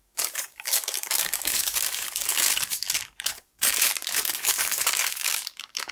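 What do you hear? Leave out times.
Baking parchment paper crinkling as it is handled and peeled away from a slab of set chocolate, in several stretches with brief pauses.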